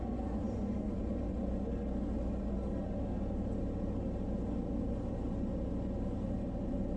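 Odakyu Romancecar VSE electric train rolling slowly along a platform: a steady low rumble with a constant hum.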